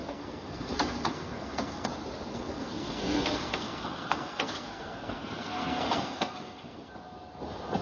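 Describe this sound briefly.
Abu Qir line passenger train rolling past close by, its wheels clacking over the rail joints in an uneven run of clicks.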